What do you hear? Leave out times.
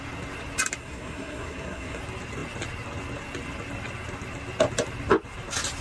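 Slotted spatula moving potato and carrot chunks in a pan of meat and liquid: a few short scrapes and knocks against the pan.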